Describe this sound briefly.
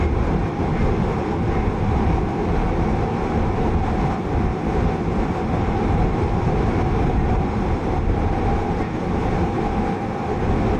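Osaka Metro Tanimachi Line subway car 22659, a 22 series car with a Hitachi GTO inverter, running between stations.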